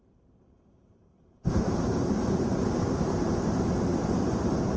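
Hot air balloon's propane burner firing in one blast: a loud, steady rushing that starts suddenly a little under two seconds in and shuts off abruptly about three and a half seconds later.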